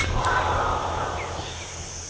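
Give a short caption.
Golf driver striking a ball off the tee.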